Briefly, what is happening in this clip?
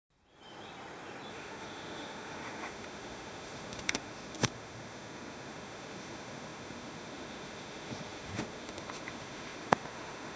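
River water swishing and lapping around a paddled inflatable canoe.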